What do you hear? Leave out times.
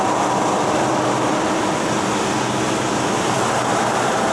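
Steam locomotive 643, a 2-10-0, working as its train approaches.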